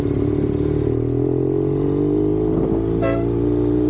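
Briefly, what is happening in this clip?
Motorcycle engine running while riding, its pitch mostly steady.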